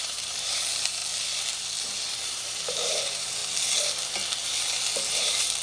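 Diced celery, onions and carrots sizzling in hot ghee in a cast iron pot, with a wooden spatula stirring and scraping them at irregular intervals.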